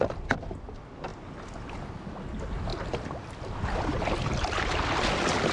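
Wind on the microphone with a few small clicks of hands working tackle, then from about four seconds in a louder rush of seawater washing up over the jet ski's side deck.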